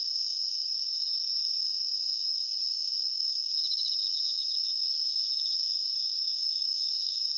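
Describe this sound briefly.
Night chorus of singing insects: several high, steady trills ringing together without a break.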